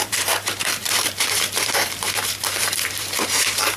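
Scissors cutting open a padded bubble mailer: an irregular run of sharp snips and crinkles of the envelope.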